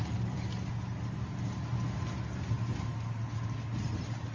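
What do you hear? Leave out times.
Steady low drone of an RV's engine and road noise, heard from inside the cabin while it drives along a highway.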